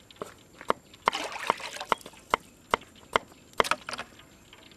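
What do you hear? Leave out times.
Kitchen knife chopping white radish on a wooden chopping block.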